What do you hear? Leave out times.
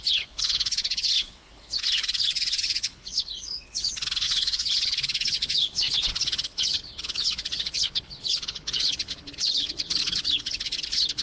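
House sparrows chirping.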